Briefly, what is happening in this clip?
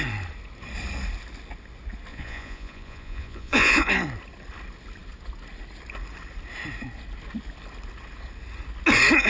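Stand-up paddle blade catching and pulling through the water: each stroke is a splash with a gurgle that falls in pitch.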